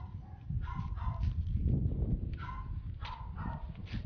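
Dog barking repeatedly in short volleys of two or three barks, over a low rumble that is loudest about two seconds in.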